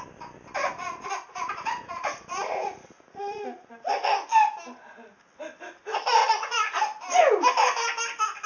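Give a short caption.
A baby laughing hysterically at fake sneezes.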